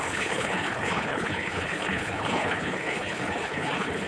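Motor-driven mustard oil press (expeller mill) running steadily, a continuous mechanical hum and rumble of the machine grinding mustard seed.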